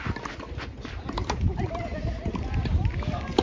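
Footsteps and shuffling of tennis players on a sand-dressed artificial grass court, a string of short taps and scuffs, with faint voices in the distance.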